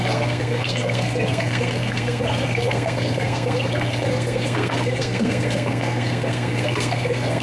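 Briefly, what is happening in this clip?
Water trickling and dripping over a steady low hum.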